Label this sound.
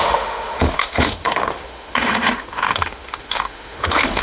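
rifle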